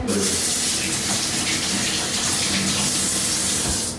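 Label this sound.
hiss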